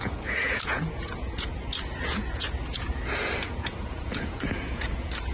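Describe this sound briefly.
Small sharp clicks and ticks of a screwdriver undoing the terminal screws of a British General rotary switch held in the hand, with a couple of short rasps.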